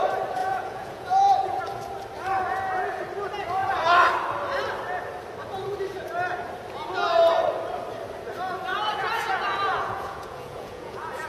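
Indistinct voices calling out across a large arena hall over a background of crowd murmur, with several louder calls.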